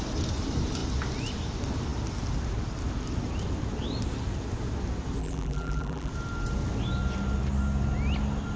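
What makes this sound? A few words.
vehicle engine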